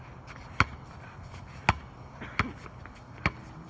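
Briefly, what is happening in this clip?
A basketball being dribbled on an outdoor court.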